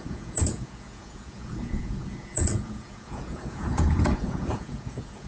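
Three faint computer mouse clicks, about two seconds apart, each with a soft low knock beneath it.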